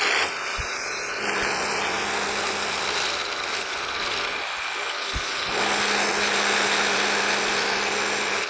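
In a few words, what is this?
milling machine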